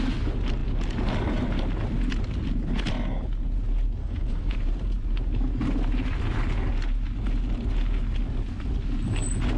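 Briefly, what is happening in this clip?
Steady wind noise on a GoPro's microphone while riding a mountain bike down a dirt trail, with the tyres on dirt and leaves and many short clicks and rattles of the bike over bumps.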